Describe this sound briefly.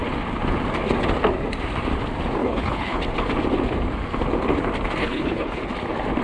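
Mountain bike ridden down a trail: a steady rushing and rattling noise from the tyres and the bike.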